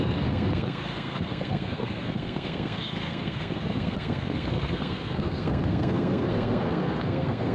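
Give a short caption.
Steady road and wind noise from a moving vehicle, with wind buffeting the microphone.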